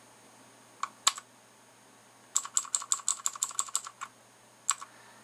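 Keys of a SURNT CM635 mechanical keyboard clicking as they are pressed: two or three presses about a second in, a quick run of about a dozen, then one more press near the end.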